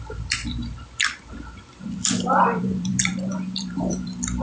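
A person chewing pieces of fresh pineapple: wet mouth smacks and clicks about once a second. A low steady hum comes in about halfway through.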